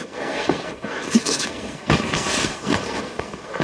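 Footsteps and scuffs of someone climbing over rock and loose gravel: a handful of irregular crunches, the loudest about halfway through.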